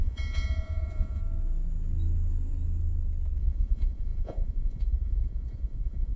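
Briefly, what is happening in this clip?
Steady low rumble of a car driving over broken concrete, heard from inside the cabin.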